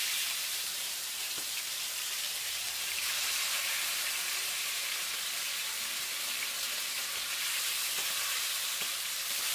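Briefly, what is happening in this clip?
A few sharp clicks.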